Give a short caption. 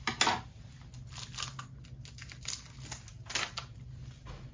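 Plastic shrink wrap being torn and peeled off a 4K Blu-ray case, crinkling.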